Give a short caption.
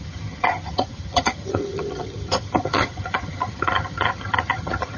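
Irregular clicks, taps and knocks of painted R2-D2 droid parts being handled and fitted together by hand.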